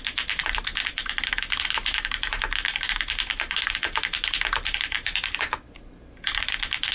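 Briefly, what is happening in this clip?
Rapid typing on an Orion v2.5 custom mechanical keyboard with a top-mounted aluminium plate, hand-lubed Opblack switches and GMK keycaps: a fast, dense run of keystrokes.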